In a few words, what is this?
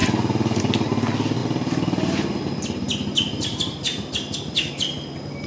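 bird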